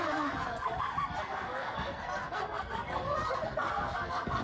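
People laughing and giggling without a break.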